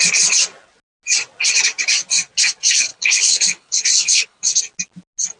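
A marker pen writing by hand on flipchart paper: a faint, quick run of short scratchy strokes as a word is written out.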